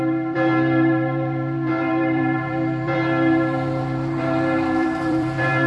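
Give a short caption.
Church tower bells ringing.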